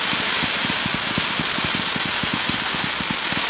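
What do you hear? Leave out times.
Fireworks display.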